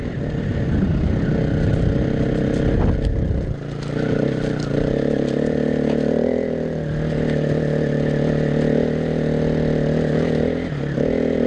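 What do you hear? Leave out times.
KTM 350 EXC-F dirt bike's single-cylinder four-stroke engine running under load and revving up and down as the bike is ridden, heard from the rider's helmet.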